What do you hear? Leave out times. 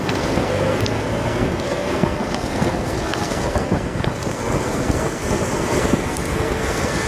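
Wind buffeting the microphone over the roll of longboard wheels on asphalt at downhill speed: a steady rushing noise.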